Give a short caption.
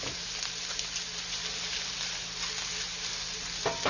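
Oyster mushrooms sizzling steadily as they sauté in butter in a cast-iron skillet, with the odd scrape and click of a wooden slotted spoon stirring them.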